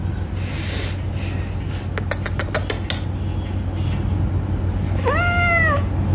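A hairless Sphynx kitten gives one meow near the end, its pitch rising and then falling. In the middle comes a quick run of about seven small clicks.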